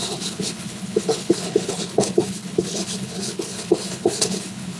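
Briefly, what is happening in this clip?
Felt-tip pen writing on paper: many short, uneven clicks as the tip strikes and lifts for each letter, with a faint scratchy hiss while the strokes are drawn.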